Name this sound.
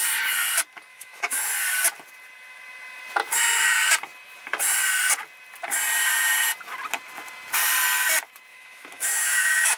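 cordless drill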